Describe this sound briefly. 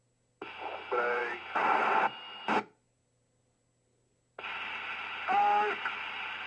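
K-PO DX 5000 CB radio on FM receiving a weak transmission: faint, broken speech buried in hiss, over a steady low hum.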